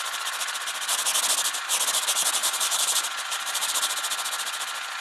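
Seismograph stylus scratching across paper: a rapid, dry rasping scrape that grows louder through the middle and eases off toward the end.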